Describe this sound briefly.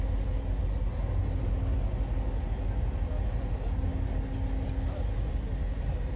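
Steady low engine rumble, with a faint hum that fades in and out.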